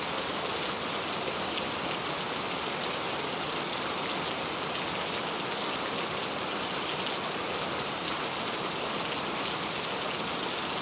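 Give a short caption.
Steady rain falling, an even hiss of many drops without a break.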